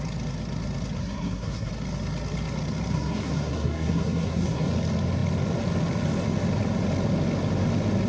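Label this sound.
aircraft engine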